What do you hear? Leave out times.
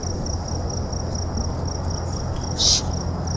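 Night insects chirping in a steady, rapidly pulsing high trill, with a few short louder sounds breaking in.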